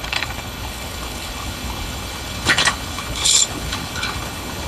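Metal pliers clicking and clinking against a threaded steel pipe fitting as it is worked onto a pipe, with a few light clicks at the start and two sharper clinks a little past halfway, over a steady low rumble.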